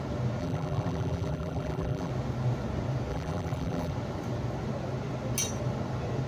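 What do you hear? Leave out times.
Steady low hum under a background hiss.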